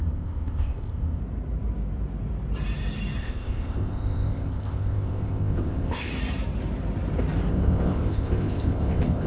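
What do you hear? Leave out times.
Diesel-hauled freight train rolling past with a steady low rumble.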